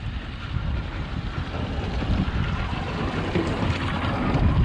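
Wind buffeting the microphone in a steady rumble on a small open boat at sea, with a hiss of water that swells about three seconds in.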